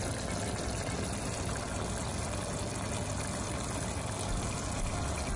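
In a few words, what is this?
pouring liquid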